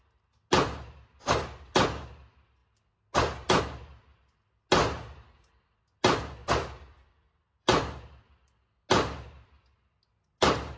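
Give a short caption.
Canik TTI Combat 9mm pistol fired slow-fire with 124-grain range ammunition.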